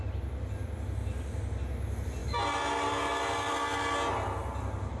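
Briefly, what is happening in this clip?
Diesel passenger locomotives (an EMD E8A leading a BL-2) sounding a multi-chime air horn for a grade crossing.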